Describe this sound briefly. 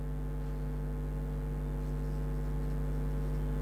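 Steady low electrical hum with a stack of overtones, growing slightly louder.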